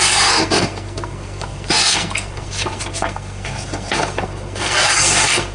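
Thin paper being sliced by a Victorinox Santoku kitchen knife, three short papery hisses as the blade passes through the sheet, about two seconds apart.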